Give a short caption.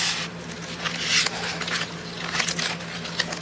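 Soft rustling and brushing of stiff, painted paper pages as a handmade altered book is handled and its taped doors pressed and swung open.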